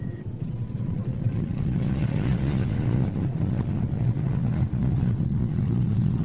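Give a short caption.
Piston aero engine of a Hawker Hurricane fighter, a Rolls-Royce Merlin V12, running at high power as the plane rolls along the runway.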